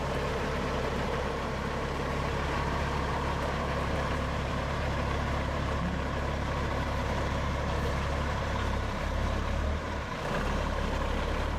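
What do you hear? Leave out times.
Diesel semi-truck engine running steadily at low speed as the tractor pulls an empty flatbed trailer around.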